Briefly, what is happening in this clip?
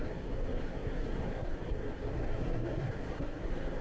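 Honda GL1800 Goldwing motorcycle cruising at a steady speed: a constant wind rush on the microphone over the even drone of its flat-six engine, with no change in pitch.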